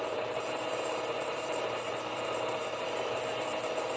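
Brake disc and drum lathe running steadily as it turns a brake drum against its cutting tool, a constant machine hum with no change in speed.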